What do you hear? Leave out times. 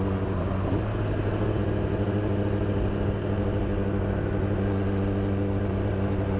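Inline-four sport motorcycle's engine and wind noise from the rider's seat.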